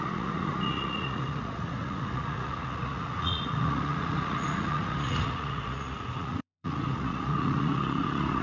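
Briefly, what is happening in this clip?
Motorcycle engine running steadily while riding through city traffic, with the hum of the surrounding vehicles.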